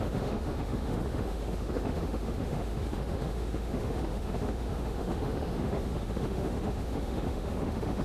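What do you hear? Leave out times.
Cabin sound of an Airbus A320-family jet's engines at takeoff power during the takeoff roll, with a heavy rumble from the runway.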